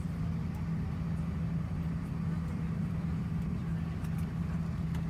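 Airbus A319-114 cabin noise while taxiing: the steady low hum and rumble of its CFM56 engines at idle, heard inside the cabin.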